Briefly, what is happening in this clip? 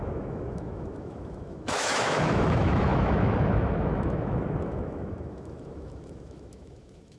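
Three C4 explosive charges detonating.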